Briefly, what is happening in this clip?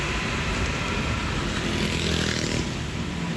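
City bus under way.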